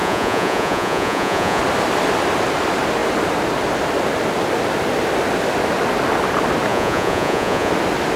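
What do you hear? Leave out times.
Small wind-driven waves washing onto a sandy beach at the water's edge: a steady, gentle surf wash that swells softly and eases off several times, with no sharp breaking crashes.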